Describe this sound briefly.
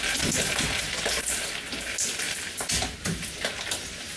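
Microfiber mop on a long pole scrubbing wet glass greenhouse panes with warm disinfectant solution: faint, irregular wet swishes and wipes.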